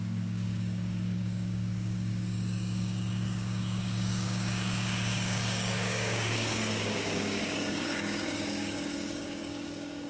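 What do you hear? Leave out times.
Aeroprakt A22 microlight's engine and propeller at full power on a short takeoff run, growing louder as the aircraft approaches.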